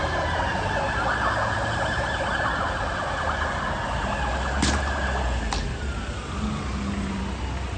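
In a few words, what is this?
siren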